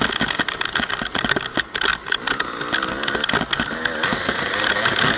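Honda CR250 single-cylinder two-stroke engine running with the revs rising and falling, under a dense crackle of short knocks and rattles.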